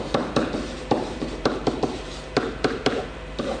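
Dry-erase marker writing on a whiteboard: a quick string of short strokes and taps as a word is written out.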